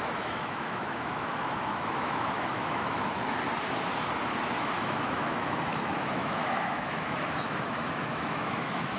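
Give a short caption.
Steady road traffic noise.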